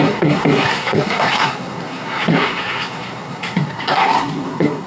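Irregular short taps and knocks from a pen or marker writing and drawing a diagram, about a dozen in all, in a small room.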